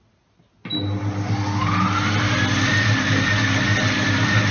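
Monsieur Cuisine kitchen machine starting about half a second in with a short high beep, its blade motor on speed 5 whining up in pitch over about two seconds and then running steadily as it blends a thick sauce.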